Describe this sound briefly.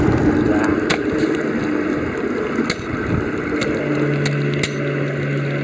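Sharp, irregular cracks of radio-controlled model warships' CO2 cannons firing ball bearings at close range, about a dozen shots, over water and wind noise.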